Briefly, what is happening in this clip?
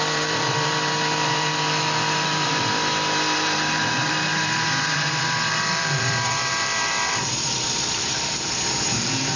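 Tormach PCNC 1100 CNC mill cutting a pocket in aluminum with an end mill under flood coolant: a steady whine of several tones over the hiss of the cut and the coolant spray.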